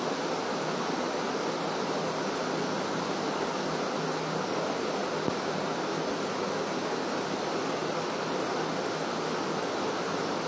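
Steady, even hiss with no voices, and a single sharp click about five seconds in.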